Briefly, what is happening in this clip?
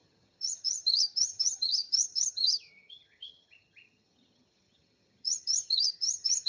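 Cinereous tit singing.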